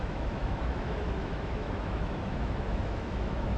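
Steady background noise of a large, busy exhibition hall: an even low rumble and hiss with no distinct events standing out.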